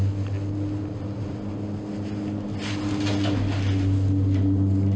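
Gondola lift cabin riding down its cable: a steady low hum inside the cabin, with a brief rattling rush about two and a half seconds in as the cabin passes a lift tower.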